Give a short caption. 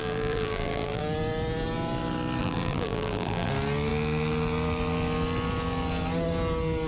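Small motorcycle engines running under way, the pitch rising and falling again and again as the throttle is opened and closed.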